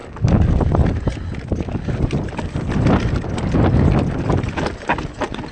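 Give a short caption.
Mondraker Crafty electric mountain bike clattering and rattling over a rocky trail, with a dense run of knocks from tyres and frame hitting rock.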